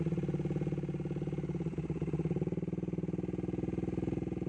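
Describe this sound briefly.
Bajaj Dominar 400's single-cylinder engine idling steadily through an SC-Project aftermarket exhaust.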